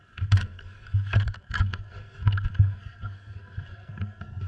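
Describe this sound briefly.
Snowmobile engine idling steadily.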